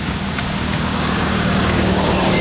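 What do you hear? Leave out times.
A motor vehicle's engine running steadily and getting louder, as if approaching.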